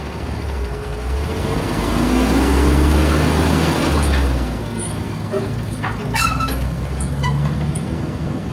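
Heavy semi truck engine driving past: a deep rumble that grows to its loudest about two and a half to three and a half seconds in and then fades. A brief high clatter comes about six and a half seconds in.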